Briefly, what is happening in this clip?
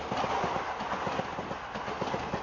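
EMD WDP4D diesel locomotive humming as it approaches.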